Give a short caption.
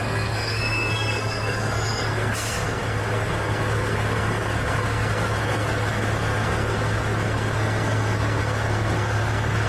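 JR East KiHa 110 series diesel railcar standing with its diesel engine idling: a steady low hum.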